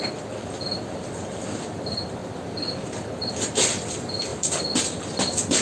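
A cricket chirping faintly, short single chirps at one high pitch, about one every half second to a second. A few soft knocks and rustles of handling come about three and a half to five and a half seconds in.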